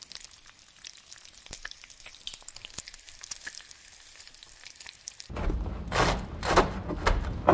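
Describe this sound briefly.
Food sizzling in a pan, a steady crackling hiss.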